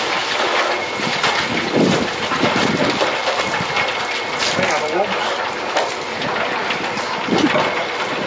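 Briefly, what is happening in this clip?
Water sloshing and splashing in a tipped cement mixer drum.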